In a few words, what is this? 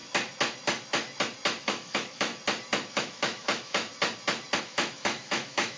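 power hammer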